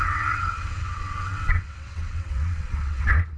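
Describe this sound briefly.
Onboard race-car sound from a hood camera.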